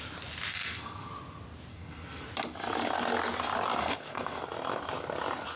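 Handling sounds on a shop-built wooden router-lift table: a sharp click about two and a half seconds in, then a few seconds of irregular rubbing and scraping.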